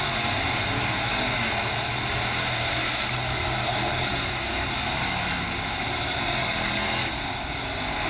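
Dirt late model race cars' V8 engines running hard around the track. A continuous loud drone whose engine notes rise and fall as the cars pass through the turn.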